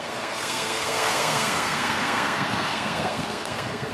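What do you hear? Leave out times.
A vehicle passing on the street.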